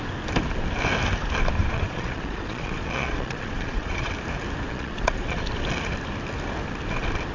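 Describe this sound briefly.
A kayak paddle dipping into the water, over and over: the very subtle, tiny patters and small splashes of the paddle strokes.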